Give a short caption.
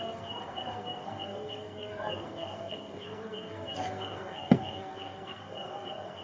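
An insect chirping steadily.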